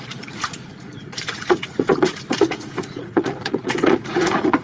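Water splashing and sloshing in a boat's fish well as hands grab at a long eel-like fish, with irregular slaps and knocks against the wooden hull. It gets busier from about one and a half seconds in.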